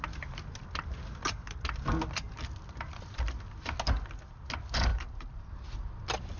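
Hydraulic floor jack being worked under a mud-stuck boat trailer: a run of metal clicks and knocks with a few heavier thumps, over a steady low rumble.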